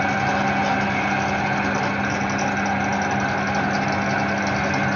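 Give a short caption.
Benchtop drill press running steadily while it drills holes in a metal plate, with an even motor hum.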